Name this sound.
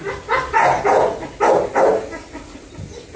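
dog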